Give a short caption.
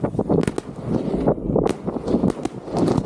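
Fireworks display heard from right at the firing site: shells launching and bursting, a rapid, irregular string of sharp bangs over a continuous dense noise.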